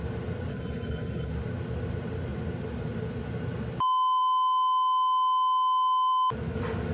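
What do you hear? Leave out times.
Seasoning sauce boiling in a frying pan, a steady bubbling rumble.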